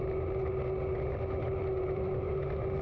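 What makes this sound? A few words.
swather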